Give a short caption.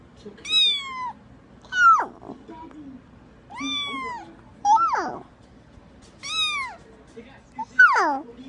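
A cat meowing again and again while held close.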